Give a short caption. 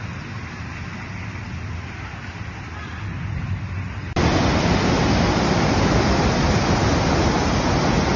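Rushing floodwater.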